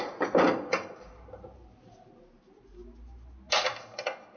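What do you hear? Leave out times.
Plastic cowling of a scroll pump knocking and rubbing as it is worked over the pump body and pushed into place.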